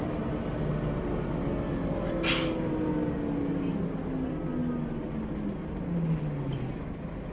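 Cabin sound of a Scania L94UB single-deck bus on the move: a steady engine and driveline drone with a whine that falls in pitch as the bus slows. A short, sharp hiss of released air comes about two seconds in.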